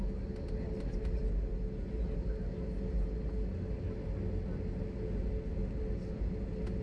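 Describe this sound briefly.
Cabin noise of an Airbus A320 taxiing: a steady engine hum with a low rumble as the plane rolls along the taxiway.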